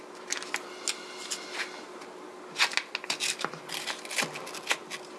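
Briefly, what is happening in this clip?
A pint tub of Halo Top ice cream being opened: the lid pulled off and the foil seal peeled back.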